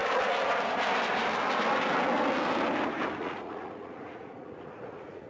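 Fighter jet engine roar on a flypast, loud at first, then dropping away about three and a half seconds in to a quieter, duller rumble.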